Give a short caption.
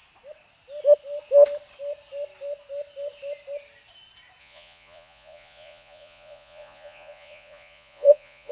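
Recorded call of a white-eared brown dove played through a small Bluetooth speaker as a hunting lure.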